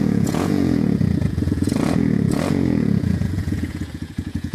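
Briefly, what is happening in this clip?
Honda XR200's single-cylinder four-stroke engine running through an aftermarket T4 race pipe.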